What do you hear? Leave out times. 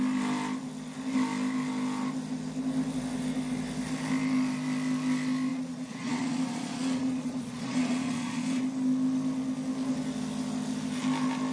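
Scroll saw running with a steady hum, its blade cutting a curved line through a board of mulberry wood.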